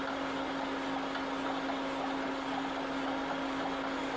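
HomeFill oxygen compressor running with a steady hum and faint regular ticks, while delivering almost no flow.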